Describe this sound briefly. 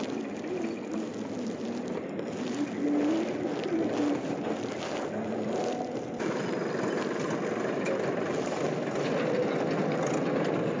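Road vehicles crossing a railway level crossing: engine and tyre noise with many clicks and knocks as they bump over the rails.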